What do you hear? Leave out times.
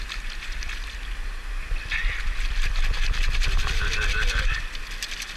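Metal sand scoop digging into wet sand in shallow surf: water sloshing, with sand and grit rattling and hissing in the perforated basket, in three louder surges.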